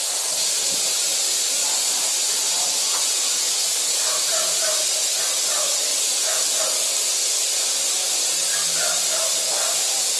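A steady hiss like escaping steam, with faint short higher sounds scattered through the middle.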